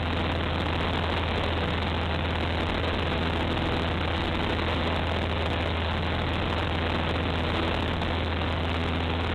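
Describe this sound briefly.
Cessna's piston engine and propeller running steadily in flight, heard from inside the cabin as one unbroken drone with a strong low hum.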